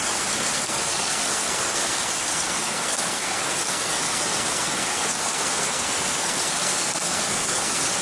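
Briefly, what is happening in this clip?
Steady rain falling: an even hiss with many separate drop hits ticking through it.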